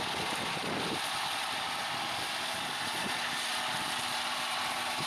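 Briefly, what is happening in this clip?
A John Deere 6R 250 tractor's six-cylinder diesel engine running steadily under load while it pulls a plough through the soil.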